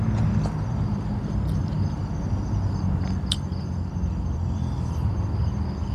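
Close-up chewing and crunching of a man eating with his hands, with a sharp click about three seconds in, over a steady low rumble. Crickets chirp high in the background.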